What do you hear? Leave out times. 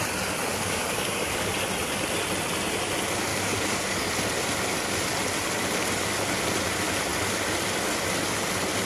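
Small waterfall rushing, a loud, steady roar of water pouring over rocks.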